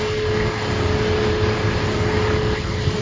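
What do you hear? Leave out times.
Steady drone of a power stain sprayer's pump running, with one constant tone over a low hum, as a spray wand sprays stain.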